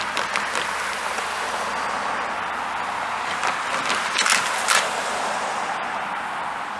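A pickup truck passes close by with two sharp clunks about half a second apart over a steady outdoor rush.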